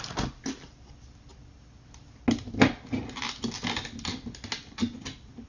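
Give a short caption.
A trading card being handled in a clear plastic sleeve and holder.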